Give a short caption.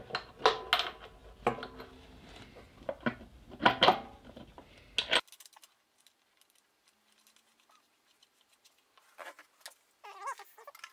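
Small metal parts clinking and knocking as a small shock absorber is fitted to a steel bracket by hand.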